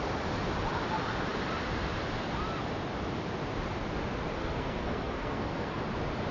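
River water rushing: a steady, even noise of the Kali river flowing.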